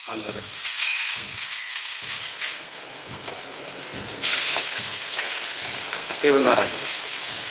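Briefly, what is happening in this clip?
Chopped food sizzling and crackling in hot oil in a steel kadhai.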